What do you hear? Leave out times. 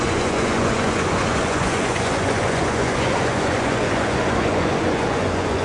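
Water fountain jets splashing into a stone basin: a steady, loud rush of falling water.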